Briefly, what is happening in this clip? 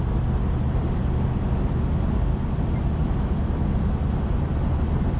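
Steady low drone of a tractor-trailer's diesel engine and road noise while the truck drives along.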